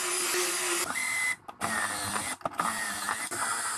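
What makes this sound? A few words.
power tool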